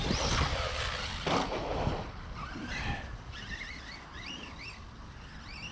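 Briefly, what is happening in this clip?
Brushless electric motor of a radio-controlled off-road truck whining as it is throttled up and down, over and over. There are a few sharp knocks.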